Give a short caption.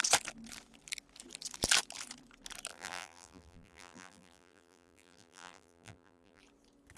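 Plastic trading-card pack wrappers crinkling and tearing as hockey card packs are opened, in three bursts.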